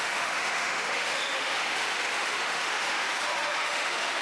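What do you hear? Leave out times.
Steady applause from a small crowd.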